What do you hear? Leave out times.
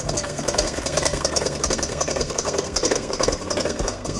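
Wire balloon whisk beating egg yolks and granulated sugar in a stainless steel bowl: quick, even strokes of the wires scraping and clicking against the metal.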